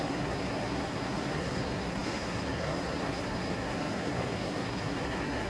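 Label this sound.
engine room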